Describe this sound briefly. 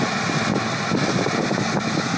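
Claas Lexion 600 combine harvester running steadily as it harvests wheat and unloads grain on the go, with irregular gusts of wind buffeting the microphone.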